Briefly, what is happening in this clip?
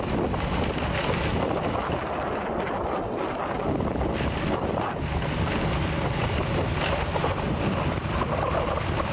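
Wind rushing over the microphone of a moving motorcycle, with the motorcycle's engine running steadily underneath; the engine note strengthens and shifts a little several times.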